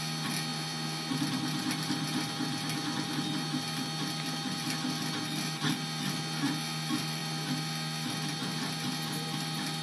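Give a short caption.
Mendel Orca 3D printer running its first test print: the stepper motors whine in steady tones as the extruder carriage and bed move.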